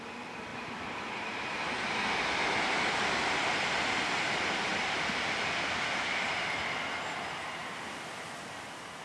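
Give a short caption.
A passing vehicle.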